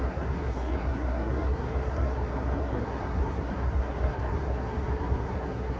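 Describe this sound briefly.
Train wheels clicking over the rail joints with wind rush at an open carriage window.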